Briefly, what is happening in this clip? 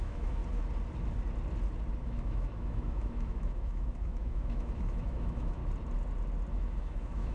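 Car's engine and tyre road noise heard from inside the cabin while driving: a steady low rumble.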